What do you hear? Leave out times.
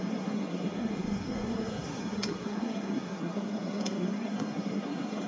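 AC TIG welding arc on aluminium diamond plate.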